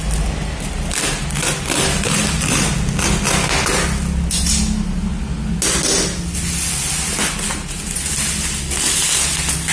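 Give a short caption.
Bubble wrap and packing tape around a cardboard parcel being handled and pulled open.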